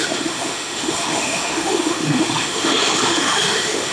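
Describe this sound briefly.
Hot air rework station blowing on a circuit board: a faint, steady rush of air while a replacement chip is reflowed into place.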